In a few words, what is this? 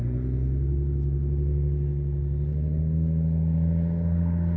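engine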